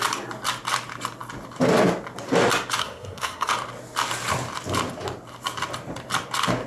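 Plastic 2x2 speed cube being turned rapidly during a timed solve: a fast, irregular run of light clicks and clacks as the layers snap round, with a couple of louder clacks about two seconds in.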